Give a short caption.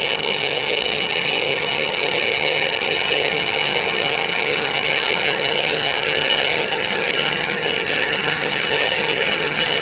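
Boeing 777-200ER's twin turbofan engines running at taxi idle as the airliner rolls in to park.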